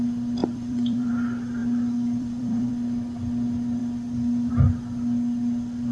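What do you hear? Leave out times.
Emerson KB55 ceiling fan motor running at medium-low speed, giving off a faint steady electrical hum: a single low tone with a slight regular pulsing. The hum is a general characteristic of these motors.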